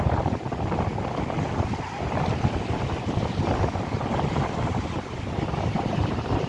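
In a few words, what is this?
surf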